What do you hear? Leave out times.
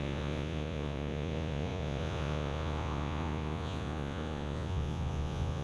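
Exmark stand-on zero-turn mower's engine running steadily as it is driven across the lawn.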